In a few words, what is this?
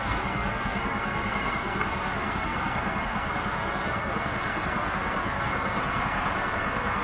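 diesel locomotive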